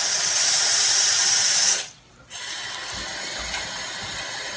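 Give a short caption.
Kitchen faucet running water into a glass blender jar of soaked chiles.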